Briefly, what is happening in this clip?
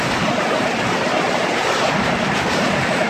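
Passenger train coaches passing at speed, a loud steady rush of steel wheels on the rails with clattering over the rail joints.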